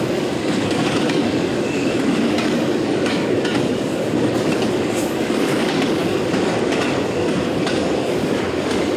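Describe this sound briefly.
CSX intermodal freight train's double-stack well cars and trailer flatcars rolling past with a loud, steady rumble, the steel wheels clicking over the rail joints.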